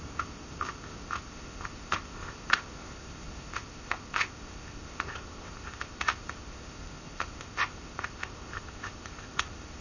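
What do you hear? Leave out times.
Irregular light metallic clicks and taps of a small open-end wrench working on an antenna connector nut as it is tightened, in small clusters with short gaps between.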